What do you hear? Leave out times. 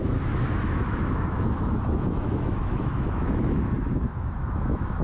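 Wind buffeting the microphone of a camera travelling along a road, a heavy steady rumble with road noise underneath.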